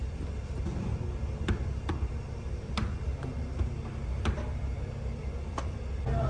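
Naan dough being rolled out with a rolling pin on a flour-dusted board: about five sharp knocks and taps, a second or so apart, over a steady low hum.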